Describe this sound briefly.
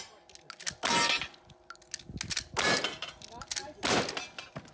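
Gunshots fired at steel plate targets in a cowboy action shooting stage.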